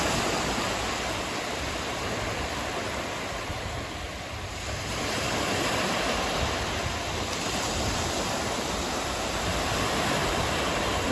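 Small waves breaking and washing up a sandy beach, a steady surf hiss that swells and eases as each wave runs in and draws back. Wind rumbles on the microphone underneath, with a brief low bump near the end.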